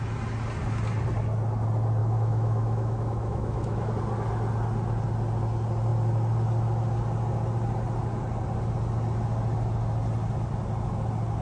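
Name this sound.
car engine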